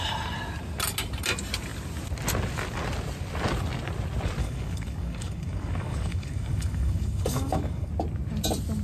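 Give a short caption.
Scattered light clicks and clinks of metal camping bowls, cups and utensils over a steady low rumble.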